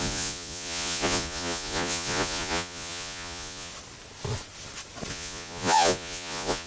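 A sleeping bag rustling as it is handled, with its zipper being drawn and one short, louder zip about five and a half seconds in.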